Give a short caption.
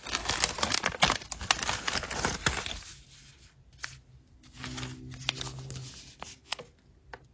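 MRE packaging being handled: a clear plastic bag and paper-foil ration packets crinkling and rustling, with tearing, in irregular bursts separated by short pauses.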